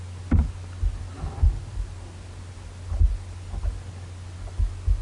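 A few scattered computer keyboard keystrokes and mouse clicks over a steady low electrical hum, the sharpest keystroke about half a second in.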